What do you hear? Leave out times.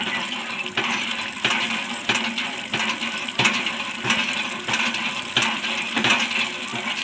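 Hand pump being worked: the lever handle and pump mechanism clink with a sharp metallic clank on each stroke, repeating at a steady rhythm, over water gushing from the spout.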